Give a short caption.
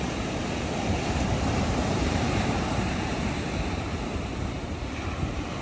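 Ocean surf breaking and washing onto a sandy beach.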